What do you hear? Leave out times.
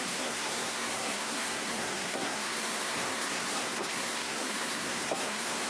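Steady rush of a small waterfall and a rocky stream pouring into a pool, an even unbroken noise of water.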